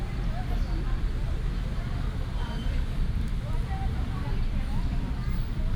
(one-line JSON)
{"title": "兒二環保公園, Luzhu Dist., Taoyuan City - in the Park", "date": "2017-08-01 16:25:00", "description": "in the Park, Old man and child, Footsteps, traffic sound", "latitude": "25.02", "longitude": "121.26", "altitude": "73", "timezone": "Asia/Taipei"}